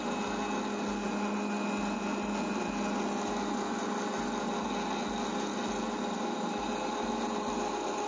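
Electric mixer-grinder running flat out, grinding soaked fennel seeds with sugar and cream into a wet paste: a loud, steady whir that cuts off suddenly near the end.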